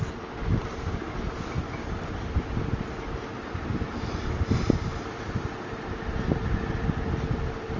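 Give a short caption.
Steady fan hum with a constant faint whine, under irregular low rumbling and a few soft bumps of handling noise on the microphone.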